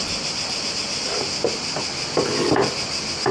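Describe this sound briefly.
Kitchen food-prep sounds: a knife cutting fresh figs on a wooden board and a metal spoon and glass bowl clinking, about a dozen short sharp knocks and clinks.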